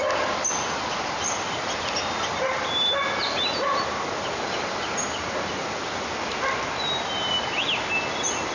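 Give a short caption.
Birds chirping and trilling on and off over steady outdoor background noise.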